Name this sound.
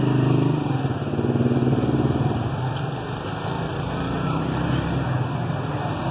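motorcycle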